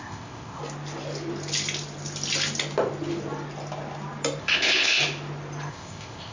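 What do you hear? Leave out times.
Chicken biryani gravy boiling in an aluminium pot on a stove: a steady bubbling hiss with irregular louder sputters.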